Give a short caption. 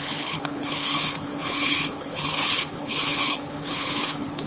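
Young yellow-tailed black cockatoo begging for food.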